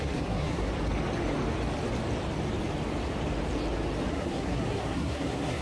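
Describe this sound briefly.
Steady rush and trickle of water in an outdoor fountain pool.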